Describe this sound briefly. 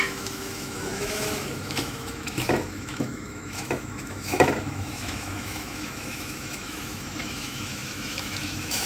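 A ladle stirring roselle leaves in a metal saucepan of water coming to the boil, with a few sharp knocks and scrapes against the pot. Under them runs a steady low hiss of the heating water.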